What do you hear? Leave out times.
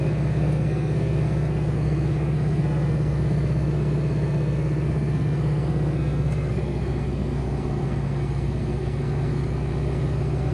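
A North American Harvard's nine-cylinder Pratt & Whitney R-1340 Wasp radial engine and propeller droning steadily in flight, heard from the cockpit with air rushing past.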